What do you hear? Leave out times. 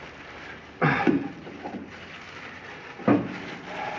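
Plastic arm-length glove and apron crinkling as a greasy roller chain is worked by hand.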